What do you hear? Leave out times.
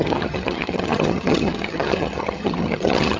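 Mountain bike rolling down a rocky singletrack: tyres crunching over loose stones, with the bike clattering and rattling in many quick knocks all the way down.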